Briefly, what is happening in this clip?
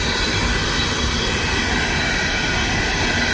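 Freight train of hopper cars rolling through a grade crossing.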